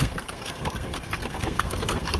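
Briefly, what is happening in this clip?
Horse's hooves clip-clopping on the road as it pulls a two-wheeled tonga carriage, a quick run of hoof strikes over a steady low rumble.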